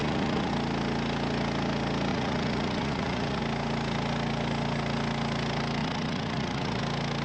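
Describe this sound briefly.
Gasoline engine of a portable bandsaw sawmill running steadily under load as the blade cuts through an oak log.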